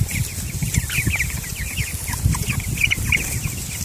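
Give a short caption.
A flock of young white broiler chickens calling steadily in many short, high cheeps and clucks.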